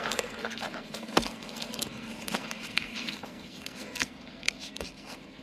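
Leaves rustling and twigs snapping as citrus branches are handled, with several sharp clicks over a steady low hum.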